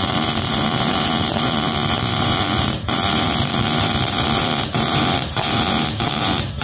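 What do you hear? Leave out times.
Wire-feed (MIG) welder arc crackling steadily as a bead is run.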